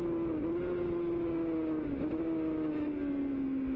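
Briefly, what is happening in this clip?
Honda CBR 600 F inline-four engine heard from on board at racing revs, its pitch falling and climbing again and again as it runs through the gears and corners, with quick dips and rises at the gear changes.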